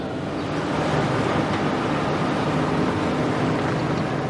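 A car pulling away and driving off: a steady engine and tyre rumble that swells about a second in.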